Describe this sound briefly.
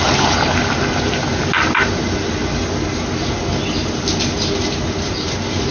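Sago pearls poured into a steel pot of water over a steady low background noise.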